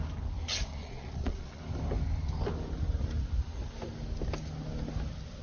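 Footsteps on wooden boardwalk planks, about one and a half steps a second, over a steady low rumble.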